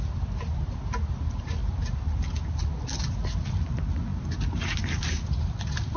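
Hens pecking at food scraps in straw, their beaks making irregular quick taps and rustles over a steady low rumble.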